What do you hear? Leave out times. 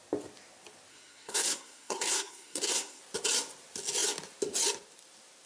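Chef's knife scoring the cut face of a raw sweet potato half on a wooden cutting board: a quick run of about eight short, scratchy slicing strokes, quiet overall.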